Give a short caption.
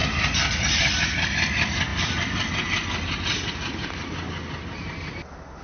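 Diesel-hauled trains passing.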